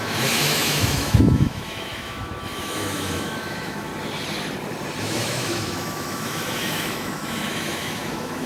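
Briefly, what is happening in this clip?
Rhythmic breathing through the nose during pranayama, with one nostril closed by the hand.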